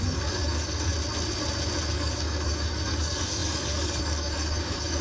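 Wood lathe running steadily at low speed: a steady motor hum with a thin, high-pitched whine above it.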